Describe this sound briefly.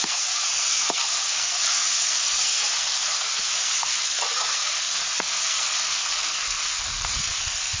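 Dried barberries sizzling in oil in a metal frying pan, stirred with a metal spoon that taps and scrapes the pan now and then over a steady hiss.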